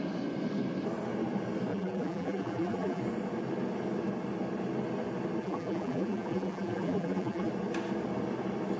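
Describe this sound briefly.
Steady roar of a running forge.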